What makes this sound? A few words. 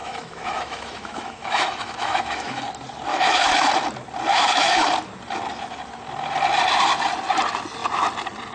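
RC car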